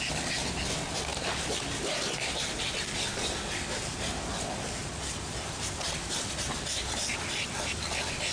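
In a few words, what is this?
dog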